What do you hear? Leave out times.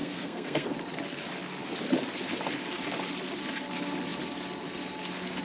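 Battery-powered mobility scooter riding along, its electric motor giving a steady hum, with frequent knocks and rattles as it rolls over bumps.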